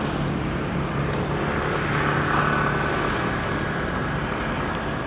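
A steady low engine drone under a haze of wind and harbour noise, with the noise swelling slightly about one to two seconds in.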